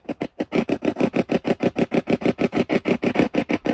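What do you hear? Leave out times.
Ghost-hunting spirit box scanning through radio stations: a fast, steady, even chopping of radio noise.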